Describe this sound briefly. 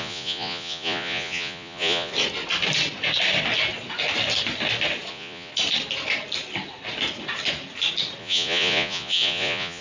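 Wet chewing and lip-smacking of people eating rice and chicken curry, with squelches of rice and gravy being mixed and scooped by hand; short smacks and clicks come at irregular intervals.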